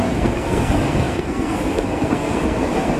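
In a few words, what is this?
steam whistle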